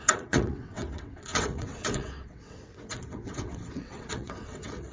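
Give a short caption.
Scattered small clicks and knocks of spade-connector wire terminals being pulled off the old furnace control board and pushed onto the new one, with the wires being handled between them.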